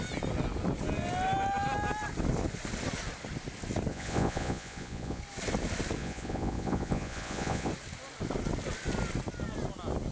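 Wind buffeting the microphone in gusts over choppy sea water washing, loud throughout. About half a second in, a short high-pitched call rises briefly over the wind.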